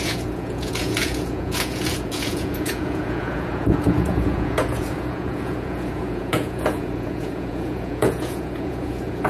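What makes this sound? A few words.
salt grinder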